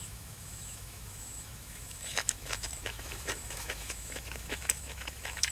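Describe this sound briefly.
A person chewing a mouthful of green papaya salad close to the microphone.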